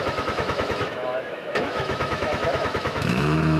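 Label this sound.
car engine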